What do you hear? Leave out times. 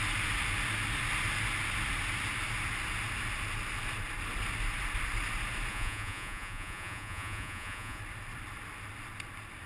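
Wind rushing over a body-mounted camera's microphone, with skis running over snow, during a downhill ski run.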